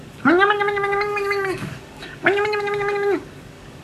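A small dog howling: two long, steady howls, the first about a second and a half, the second shorter, each rising in at the start and dropping off at the end.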